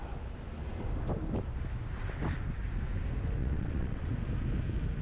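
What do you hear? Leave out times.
Wind buffeting the microphone of an action camera on a moving electric scooter: a steady low rumble, with street traffic and a few short knocks from the ride mixed in.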